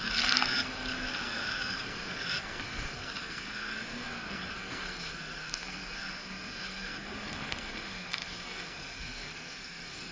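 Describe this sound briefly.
Jet ski engine running, its pitch rising and falling as the throttle is opened and eased, over rushing water and wind on the microphone.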